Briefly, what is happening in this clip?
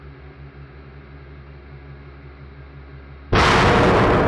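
Hydraulic press pump humming steadily while it loads a 22 mm steel drill bit point-first against steel.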